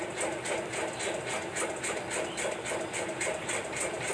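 Steel spatula stirring and scraping frying dals and peanuts in an aluminium kadhai, a faint run of quick, even scraping strokes.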